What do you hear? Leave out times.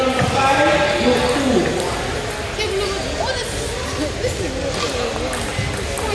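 Several voices talking in a large hall, with the light clicks of table tennis balls being hit and bouncing on the tables.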